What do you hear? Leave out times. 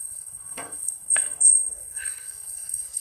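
Surmai (king mackerel) steaks sizzling in oil on a flat tawa, with a steady high hiss. A slotted metal spatula scrapes and clicks against the pan as the pieces are turned over.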